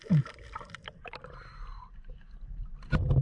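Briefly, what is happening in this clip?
Water heard through an underwater camera during a night dive: a steady crackle of small clicks and gurgles.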